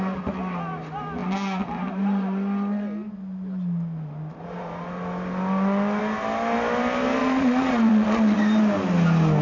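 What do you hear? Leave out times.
Suzuki Swift rally cars' four-cylinder engines revving hard through a hairpin, one car after another, the pitch repeatedly climbing and dropping with gear changes and lifts, with tyre squeal.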